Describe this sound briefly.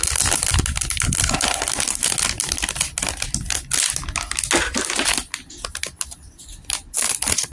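A LEGO Minifigures blind bag being torn open and crinkled by hand, in stretches of dense crackling broken by short pauses.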